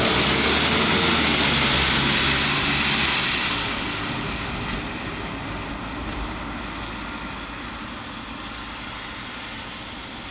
Hoetmar, Mitte, Germany - At bus stop Mitte...
arriving somewhere quiet and unknown...
Kreis Warendorf, Nordrhein-Westfalen, Deutschland, 23 October